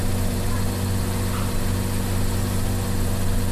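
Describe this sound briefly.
Steady low mechanical hum.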